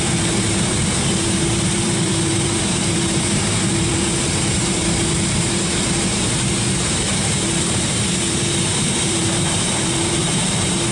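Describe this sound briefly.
Tammermatic UltraLux rollover car wash gantry running with a steady motor hum and rumble.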